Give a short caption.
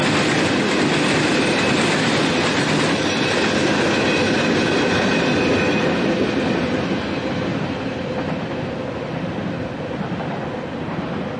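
CSX freight train of coal hopper cars rolling past, steel wheels running over the rails.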